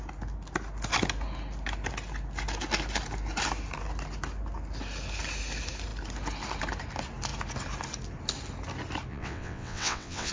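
Paperboard box being opened by hand: flaps and a card insert being pulled back, rustling and scraping with a string of small clicks and taps.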